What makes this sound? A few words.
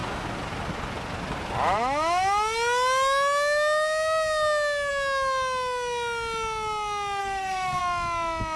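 siren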